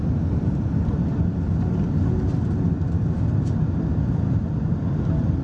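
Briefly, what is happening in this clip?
Steady jet engine and airflow noise heard inside the cabin of a large airliner climbing after takeoff.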